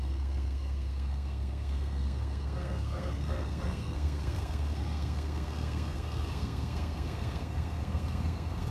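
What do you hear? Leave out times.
Cabover dump truck's Detroit Diesel 12.7-litre engine running on the road with a steady deep drone.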